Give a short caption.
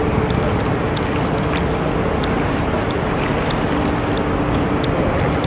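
Steady low engine hum from the icebreaker Shirase and its tugboats, under a constant rush of wind on the microphone.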